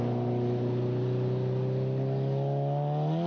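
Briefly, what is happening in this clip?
Turbocharged 2.0-litre four-cylinder of a Volkswagen MK7 GTI, fitted with an EQT IS38+ turbo, pulling hard, heard from inside the cabin.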